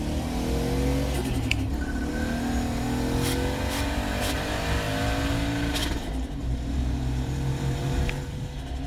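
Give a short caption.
Ford small-block V8 in a 1979 Fairmont heard from inside the cabin, accelerating hard.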